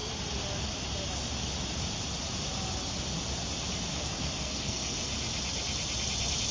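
Cicadas singing: a steady, high-pitched buzz that grows gradually louder.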